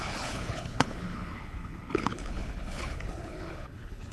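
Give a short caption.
Inline skate wheels rolling on concrete with a steady hiss, broken by several sharp clacks of skates landing on the concrete.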